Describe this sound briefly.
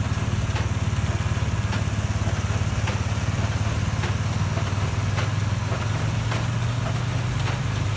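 Case IH Puma 150 tractor's engine running steadily under load, pulling a Case IH LBX324XLR large square baler through wheat straw. Sharp knocks from the working baler repeat throughout over the engine's hum.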